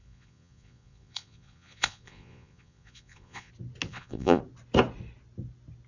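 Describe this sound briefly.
Scattered faint clicks, taps and scrapes of a laptop battery and its adhesive-backed cable being handled and worked loose with a plastic pry tool, with a few sharper clicks among them.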